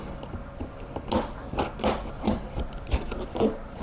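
Scissors snipping through packing tape on a cardboard box: five sharp snips at uneven intervals, starting about a second in, the first the loudest.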